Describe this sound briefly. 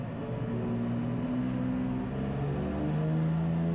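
BMW M3 Competition's twin-turbo straight-six, breathing through a Scorpion downpipe and cat-back exhaust, doing a full-throttle power run on a rolling-road dyno.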